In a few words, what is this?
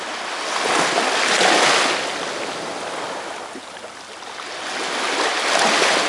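sea waves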